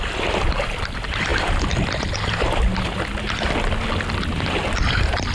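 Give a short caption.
Storm wind buffeting the microphone over heavy rain and splashing floodwater, full of crackles and splashes.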